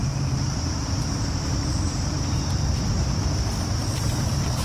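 Insects trilling in one steady, unbroken high-pitched drone, with a low rumble beneath.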